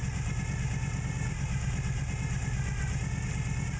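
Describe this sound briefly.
Low-compression Chevrolet Gen V 454 big-block V8 on a run stand running steadily through open headers, loud and unmuffled.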